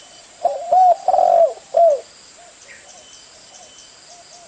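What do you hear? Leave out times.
Spotted dove cooing.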